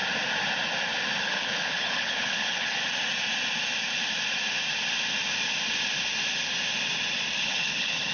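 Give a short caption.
Airbus Helicopters AS355N Ecureuil 2's Turbomeca Arrius 1A turboshaft engine starting up.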